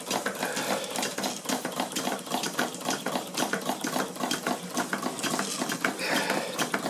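Stuart model steam engines, the No. 8 among them, running on steam: a rapid, even beat of exhaust puffs with light mechanical clatter from the working parts.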